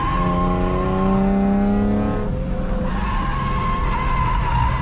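BMW E46 M3's S54 straight-six under hard acceleration on track, rising in pitch for about two seconds before it drops away about halfway through. Then the tires squeal steadily through a corner.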